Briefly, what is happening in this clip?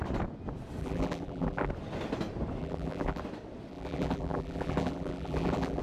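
Diesel-hauled freight train passing.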